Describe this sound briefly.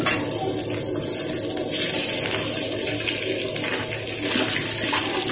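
Hot ghee sizzling in a metal kadhai as boiled potato pieces go in and are turned, with a few clicks and scrapes of the metal spoon against the pan.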